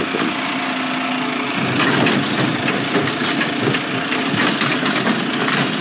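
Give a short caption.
Automated side-loading garbage truck running at the curb, its diesel engine droning steadily with several sharp clanks.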